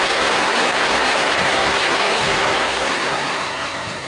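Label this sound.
stream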